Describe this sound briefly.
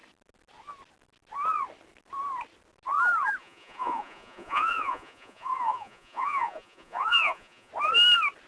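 Newborn kittens mewing.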